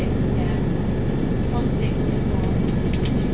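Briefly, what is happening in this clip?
Volvo B5TL bus's four-cylinder diesel engine idling steadily while the bus stands still, heard from inside the passenger saloon.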